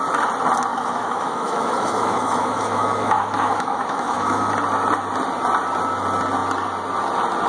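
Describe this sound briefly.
Single-disc rotary floor machine running steadily, its pad polishing a stone tile floor.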